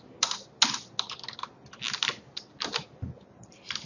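Computer keyboard keys being pressed: an irregular run of light key clicks, a few per second.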